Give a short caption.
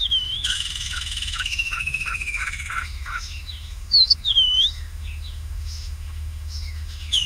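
Birds calling.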